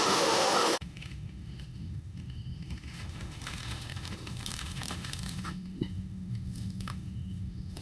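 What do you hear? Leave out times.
1/10 scale RC crawler driving over dry leaves and twigs: its small electric motor and gears run with a noisy buzz while the tyres crunch the litter.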